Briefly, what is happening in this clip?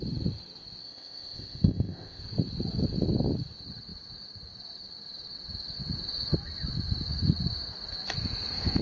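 Crickets trilling steadily in a high, unbroken band. Low rumbles swell and fade several times beneath them.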